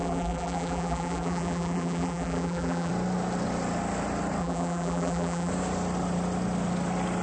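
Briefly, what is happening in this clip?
Outboard motor of a small motorboat running steadily at cruising speed, a constant hum with no change in pitch, with water rushing past the hull and wake.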